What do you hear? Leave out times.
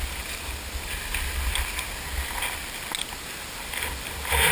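Telemark skis swishing and scraping through shallow powder in turns, over a steady low rumble on the camera's microphone.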